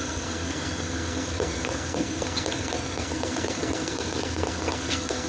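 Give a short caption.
A metal spoon stirring cocoa powder into whipped cream in a plastic bowl.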